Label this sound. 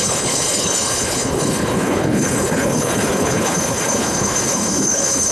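freight train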